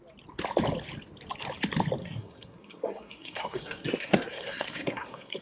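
Water splashing and trickling at the shoreline in two irregular, crackly spells, with small clicks and drips mixed in.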